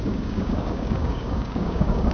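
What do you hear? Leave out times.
Heavy rain pouring down.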